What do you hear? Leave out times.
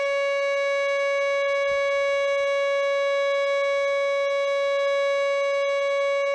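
Pole-mounted nuclear power plant warning siren sounding its weekly test.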